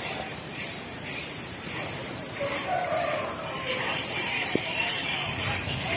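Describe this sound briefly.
Crickets chirring steadily in two high, unbroken bands, with a few faint scuffs and sharp clicks.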